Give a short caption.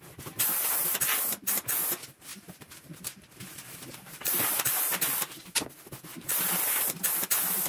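Steam-generator iron puffing steam while clothes are pressed.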